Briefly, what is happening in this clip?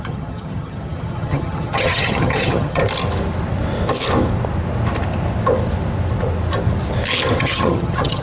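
Socket ratchet clicking in bursts as it runs nuts down onto the studs of a trailer disc-brake caliper mounting bracket.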